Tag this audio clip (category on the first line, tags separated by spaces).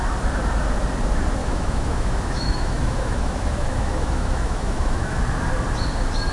Soundscapes > Nature
soundscape raspberry-pi alice-holt-forest modified-soundscape sound-installation weather-data field-recording nature artistic-intervention natural-soundscape Dendrophone data-to-sound phenological-recording